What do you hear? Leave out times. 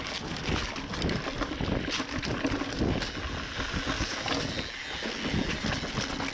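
Mountain bike riding fast down a dirt forest singletrack: wind buffeting the camera microphone, with the tyres rolling over the trail and frequent knocks and rattles of the bike over roots and bumps.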